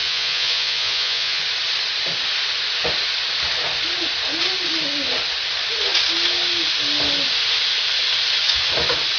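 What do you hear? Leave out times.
Sausages and a potato hash frying in skillets, with a steady sizzle. A few sharp clacks come from a metal utensil knocking the pan as the food is stirred and turned.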